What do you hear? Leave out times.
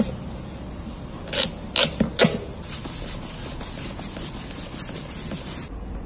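Large kitchen knife cutting into a raw pumpkin on a wooden cutting board.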